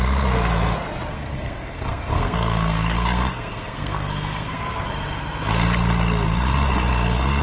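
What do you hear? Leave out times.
Kubota tractor's diesel engine working under load as its front dozer blade pushes against a tree stump, the engine note rising and falling as it strains.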